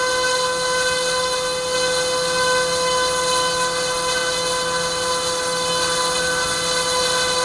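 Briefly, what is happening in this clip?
Turnigy G-25 870KV brushless electric motor spinning a Master Airscrew 10x7 propeller, held at a steady speed for a static power test: a steady whine with several overtones.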